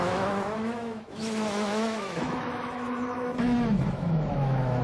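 Rally car engine revving hard and changing pitch as the car is driven sideways, with tyre squeal. The revs dip briefly about a second in and fall away near the end.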